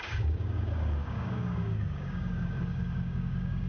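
Straight-piped 2007 Volvo S80's 4.4-litre V8 catching on start-up, its revs flaring for a second or so and then settling into a steady idle by about two seconds in, with a thin steady whine over the rumble. This is the first start after a fresh oil and filter change, run so the new filter fills.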